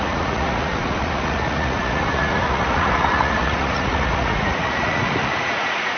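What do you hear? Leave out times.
Airbus A320 jetliner on final approach: a steady rush of jet engine noise with a thin high whine that rises slightly in pitch as the aircraft nears.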